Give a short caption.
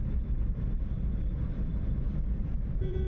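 Steady car engine and tyre noise heard from inside the cabin while driving along.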